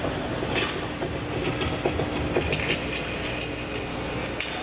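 Arena concert crowd, a steady wash of crowd noise and cheering with scattered sharp clicks and a faint steady low tone under it.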